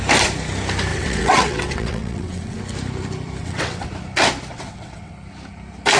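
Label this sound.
firewood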